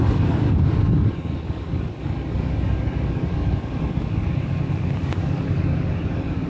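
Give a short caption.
A motor vehicle engine running, with a steady low hum.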